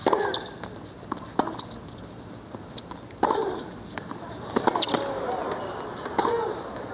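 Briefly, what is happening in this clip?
Tennis rally.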